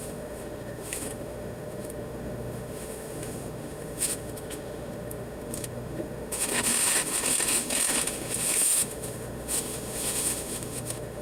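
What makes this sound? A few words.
paper bag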